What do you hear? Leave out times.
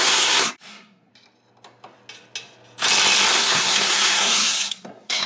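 Cordless impact wrench hammering on the strut-to-steering-knuckle bolts.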